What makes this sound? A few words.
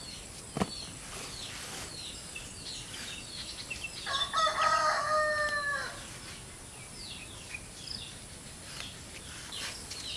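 rooster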